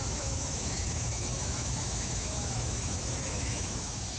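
Steady high-pitched chirring of insects in the background, with a low, even rumble beneath it.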